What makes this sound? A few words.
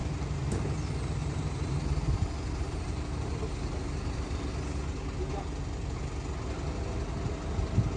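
truck engine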